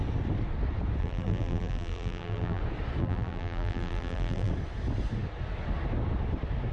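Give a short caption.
Wind rushing over the microphone of an action camera carried along on a road bike at speed: a loud, steady rushing with a strong low rumble.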